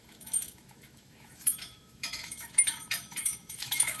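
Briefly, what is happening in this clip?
An African grey parrot working a hanging toy with its beak, rattling and clicking its small metal parts in a run of metallic jangles.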